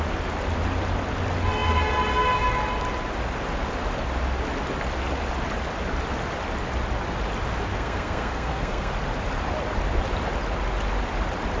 Piazza Castegnate, Castellanza VA, Italy - The Olona river in front of the library in Castellanza (VA)
Recorded with the XY capsule (120°) of my Zoom H6, from the river bank.
7 January 2020